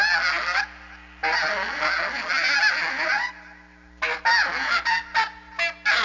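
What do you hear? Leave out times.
Free-jazz saxophone blowing short, wavering, pitch-bending phrases broken by brief pauses, over a sustained low drone.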